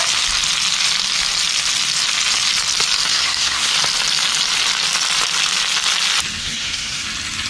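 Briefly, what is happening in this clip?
Whole fish frying in oil on a hot barbecue flat plate: a dense, steady sizzle with fine crackling.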